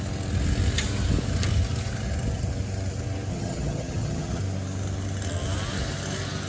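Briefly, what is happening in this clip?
Small gasoline engine of lawn equipment running steadily at a constant speed.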